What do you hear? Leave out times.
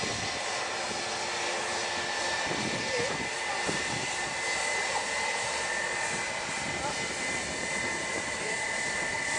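Airbus A321's jet engines running at taxi power as the airliner rolls slowly past close by: a loud, steady rushing noise with a high, held whine.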